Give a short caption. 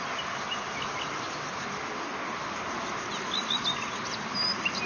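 Outdoor meadow sound: a steady high chirring of insects such as grasshoppers or crickets.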